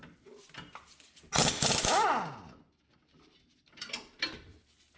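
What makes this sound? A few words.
impact wrench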